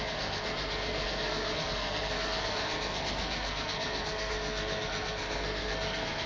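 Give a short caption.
Biomass gasifier charcoal machine running steadily, its motors and conveyor giving a constant hum with two steady tones over an even hiss as charcoal discharges.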